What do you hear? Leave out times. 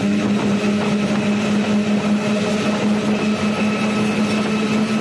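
RGE-20 diesel-electric locomotive's engine running under load, heard inside the cab as a steady drone over rumbling train noise. Its pitch creeps slowly upward.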